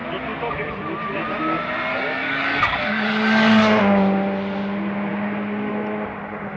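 Hill-climb race car at full throttle, its engine note climbing as it accelerates up the road. There is one sharp crack near three seconds in. It is loudest as it passes about four seconds in, then the pitch drops and the engine runs on as the car draws away.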